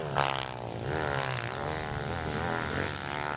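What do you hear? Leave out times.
Small single-cylinder four-stroke pit bike engines revving up and down on a motocross track, the pitch rising and falling with each throttle change.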